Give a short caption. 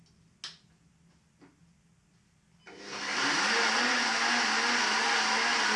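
Countertop blender blending soaked canary seeds with water into seed milk. After a few light knocks.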